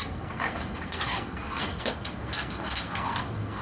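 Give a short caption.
Metal hand tools and parts clinking and clattering against motorcycle engine and frame parts during assembly.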